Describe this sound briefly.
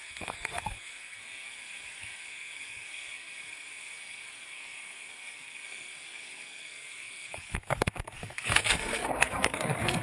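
Rope swing into a jungle pool, heard from the rider's point of view. A steady high drone comes first.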